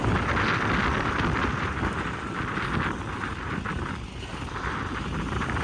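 Wind rushing over the microphone and road rumble from a car driving over a rough, cracked road, easing slightly about four seconds in.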